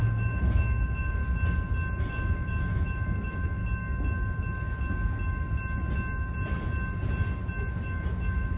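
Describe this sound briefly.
Freight train rolling slowly past.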